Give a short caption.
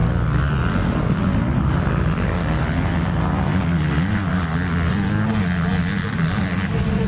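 Several motocross bikes' engines running and revving at once, overlapping, their pitches wavering up and down.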